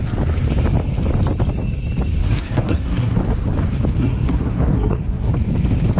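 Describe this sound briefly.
Wind buffeting an action camera's microphone on a mountain bike descending a dirt trail at speed, with the tyres running over dirt and frequent small clicks and rattles from the bike over bumps.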